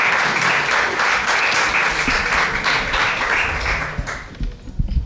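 Audience applauding, the clapping dying away about four seconds in, followed by a few soft low thumps and knocks.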